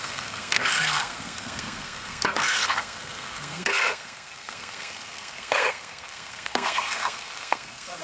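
Metal ladle scraping and stirring boiled turkey meat in a large iron kadai, in short strokes about every one to two seconds, over a steady sizzle of frying.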